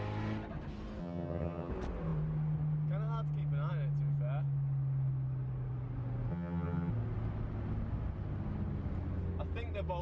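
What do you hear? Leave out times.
Turbocharged four-cylinder engine of a Mitsubishi Lancer Evolution, heard from inside the cabin under a hard pull in third gear.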